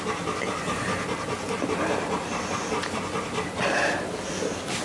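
Dog panting, with a few faint clicks.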